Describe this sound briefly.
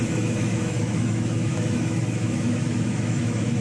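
Yongmeng 9QS-350 self-propelled silage harvester running under load while cutting and chopping standing corn: a loud, steady engine and machinery drone.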